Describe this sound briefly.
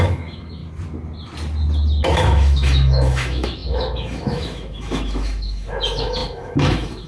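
Scattered knocks and clicks of a steel C-clamp being set and screwed tight on a wooden sideboard frame, with wood pieces bumping together.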